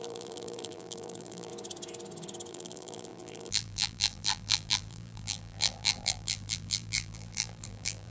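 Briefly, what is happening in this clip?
Small hand-held Caran d'Ache pencil sharpener shaving a pastel pencil as it is twisted against the blade.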